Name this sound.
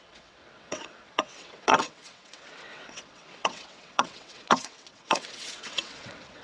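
hatchet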